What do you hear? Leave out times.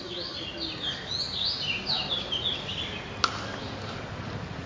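Birds chirping in quick runs of short, high, falling notes over a steady outdoor background.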